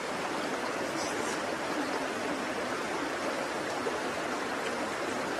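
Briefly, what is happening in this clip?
Steady rush of a flowing stream.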